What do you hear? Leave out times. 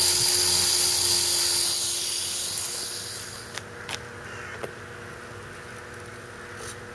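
Electric EXI 450 Pro RC helicopter spooling up.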